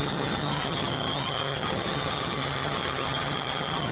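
Syma X8C quadcopter's motors and propellers whining steadily, heard close up from the drone's own onboard camera. About four seconds in, the pitch falls and the sound dies away as the motors spin down.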